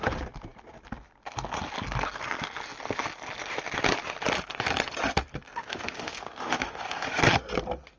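Foil-wrapped trading card packs crinkling and rustling as they are pulled out of a cardboard box and stacked, with sharp crackles throughout. It starts in earnest about one and a half seconds in and dies away just before the end.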